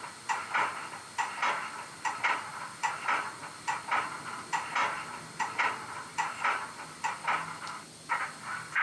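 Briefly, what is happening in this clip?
Bachmann Class 08 model's DCC sound decoder playing the shunter's English Electric diesel idling through the model's small speaker.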